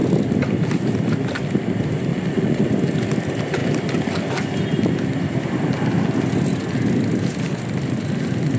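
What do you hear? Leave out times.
Triban RC 100 road bike riding along a paved lane: steady tyre and road rumble with small scattered rattles and clicks from the bike.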